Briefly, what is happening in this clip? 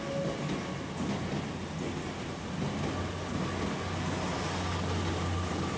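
Class 150 Sprinter diesel multiple unit moving slowly through the station.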